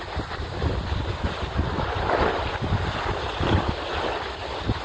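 Wind rushing over the microphone of a moving skier, with the hiss and scrape of skis sliding on packed snow, swelling about two seconds in and again near four seconds.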